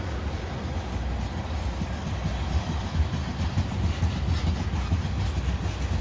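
Tank cars of a freight train rolling past close by: a steady, loud, low rumble of steel wheels on the rails with uneven clatter.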